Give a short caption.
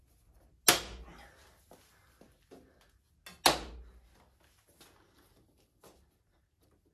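Chrome trim molding being pushed and snapped into its clips along a 1977 Chevy Camaro's door and fender edge, giving sharp knocks with a short ring.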